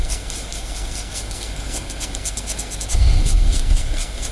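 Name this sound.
colored pencil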